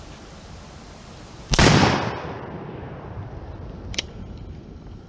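One shot from an 1858 Remington replica black-powder percussion revolver, about one and a half seconds in, with a short echoing tail. A short click follows about two seconds later.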